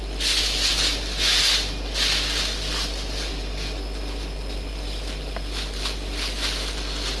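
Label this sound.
plastic bag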